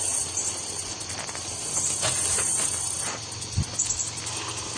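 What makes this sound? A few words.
insects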